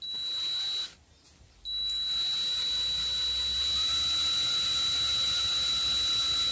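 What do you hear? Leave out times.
Cordless drill running with a steady whine as a 7/32-inch bit enlarges a pilot hole in the thin metal of a tomato paste can.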